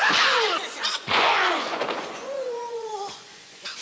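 Sharp bangs at the start and about a second in, each trailed by a swoop falling in pitch, then a held, slightly wavering tone in the second half.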